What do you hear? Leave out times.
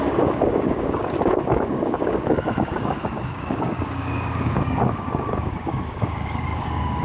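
Road vehicle on the move: steady engine and road noise with wind on the microphone and irregular knocks.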